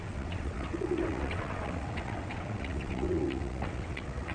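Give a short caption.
Pigeon cooing.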